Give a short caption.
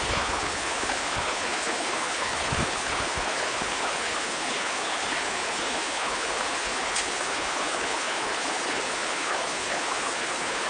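Steady rushing of flowing stream water.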